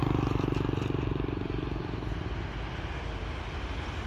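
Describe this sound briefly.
Road traffic: a steady rush of passing cars and trucks.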